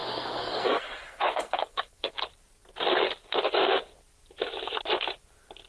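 Footsteps crunching through snow, heard as short crunches in uneven clusters through a security camera's microphone. Before them, a steady hiss with a low hum cuts off abruptly about a second in.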